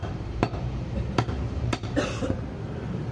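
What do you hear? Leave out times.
A butcher's knife chopping goat meat on a wooden log chopping block.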